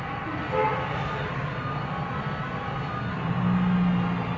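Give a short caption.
A steady low hum.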